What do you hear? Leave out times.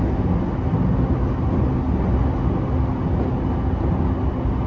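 Steady low rumble and hum of a commuter train heard from inside the car, with a few steady low tones running through it.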